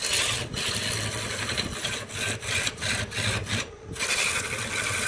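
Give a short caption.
Wood being shaped with abrasive scraping tool strokes, over a steady low hum.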